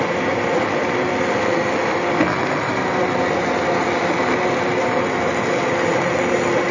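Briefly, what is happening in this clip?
Electric blender running steadily at speed, blending a liquid milkshake with ice cream and chopped nuts; its motor gives an even, unbroken whine.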